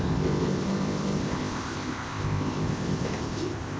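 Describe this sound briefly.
A MAN Lion's Classic city bus, its CNG engine and ZF Ecomat automatic gearbox driving it along, heard from inside the cabin.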